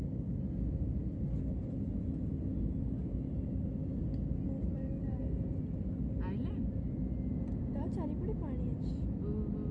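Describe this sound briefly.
Airliner cabin noise during the descent: the engines and airflow make a loud, steady drone with a constant low hum.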